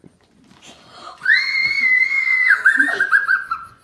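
A young girl's high-pitched scream of delight at the sight of a puppy, starting about one and a half seconds in and held for about a second, then breaking into a quick run of short gasping squeals.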